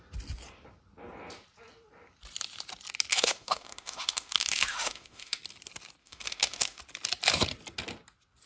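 Silver foil wrapper of a 1992-93 Upper Deck hockey card pack being torn open down the side and crinkled by hand. A run of crackly tearing starts about two and a half seconds in and goes on until about eight seconds in.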